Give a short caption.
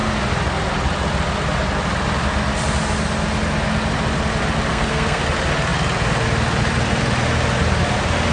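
Scania R730's V8 diesel engine running at low speed as the tractor unit pulls a very heavy abnormal load, its note slowly rising and falling.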